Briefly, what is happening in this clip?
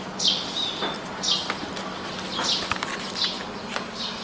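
Small birds chirping.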